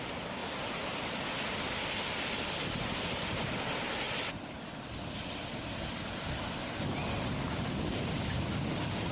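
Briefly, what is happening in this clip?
Continuous rushing noise like ocean surf, swelling and easing in slow surges.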